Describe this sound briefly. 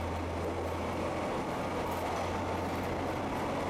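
Kanto Railway diesel railcar running along the line, heard from the cab: a steady mix of engine drone and wheel-on-rail rumble.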